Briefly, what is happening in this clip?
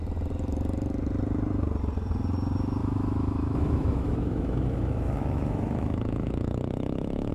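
Motorcycle engine revving.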